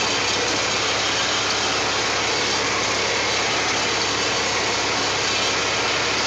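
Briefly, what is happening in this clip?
John Deere 4020's six-cylinder engine running steadily, pulling and driving a New Holland 243 small square baler that is working and baling hay.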